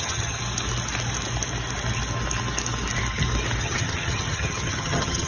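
Fry bread dough frying in hot oil in a skillet: a faint, steady sizzle with light crackling.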